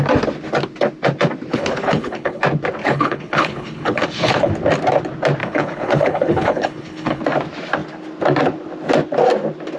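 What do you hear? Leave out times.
Plastic clicks, knocks and rattles of an RV air conditioner's ceiling return-air grille and filter being handled and snapped back into the shroud, irregular throughout, over a steady low hum.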